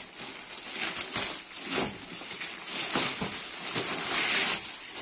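Shiny metallic gift wrap being torn and crinkled off a large boxed present, with plastic sheeting rustling, in irregular rips and crackles.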